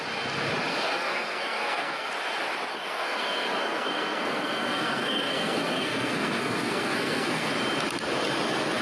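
A vehicle approaching on a city street: a steady rushing noise that grows slowly louder, with a faint high whine through the middle and a couple of sharp clicks near the end.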